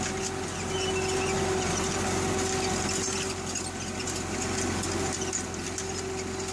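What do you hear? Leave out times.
UTB 650 tractor's four-cylinder diesel engine running steadily under load, pulling a six-row fertiliser applicator.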